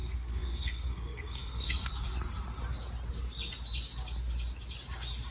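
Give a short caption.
Small birds chirping: scattered high chirps.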